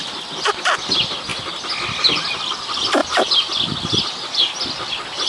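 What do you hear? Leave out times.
Small birds chirping.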